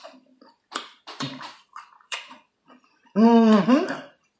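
Crisp crunching bites and chewing of a pickle soaked in jalapeño juice, then, about three and a half seconds in, a loud drawn-out wordless cry lasting under a second, a reaction to the pickle's heat.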